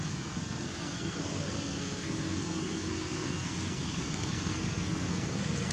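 Steady outdoor background noise from distant road traffic.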